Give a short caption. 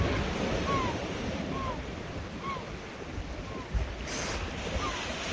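Sea swell washing over the rocks.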